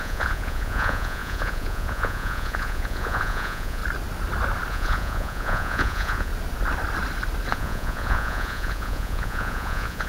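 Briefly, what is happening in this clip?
Inflatable boat being rowed: aluminium oars dipping and splashing through the water with small irregular knocks, over a steady wash of water along the hull and a low rumble.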